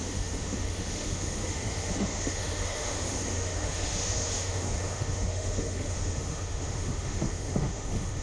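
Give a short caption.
A passenger train's coaches running along the track, heard from an open coach window: a steady rumble and clatter of steel wheels on the rails.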